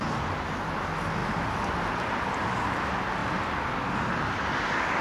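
Steady city street noise: an even rush of road traffic with a low rumble beneath.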